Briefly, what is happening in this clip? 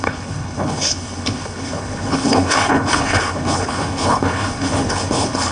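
Glue stick rubbed back and forth over a paper flap.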